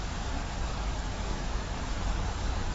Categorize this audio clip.
Soundscapes > Nature